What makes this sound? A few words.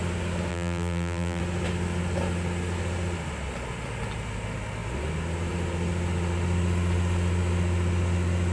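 excavator engine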